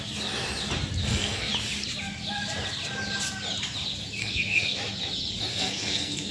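Chickens clucking faintly, with a couple of brief high calls.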